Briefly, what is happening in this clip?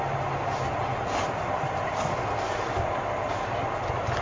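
Masking tape being pulled off its roll and pressed along the edges of a sketchbook page: a series of short peeling and rustling sounds over a faint steady hum.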